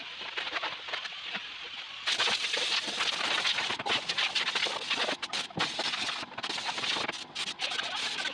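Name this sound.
air blow gun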